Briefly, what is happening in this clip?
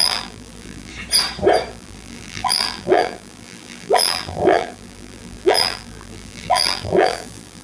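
Black Labrador puppy barking in her sleep while dreaming.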